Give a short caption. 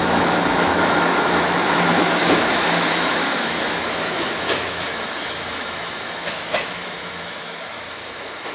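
Class 158 diesel multiple unit departing: the steady hum of its underfloor diesel engines and the rumble of its wheels on the rails, fading as the train pulls away.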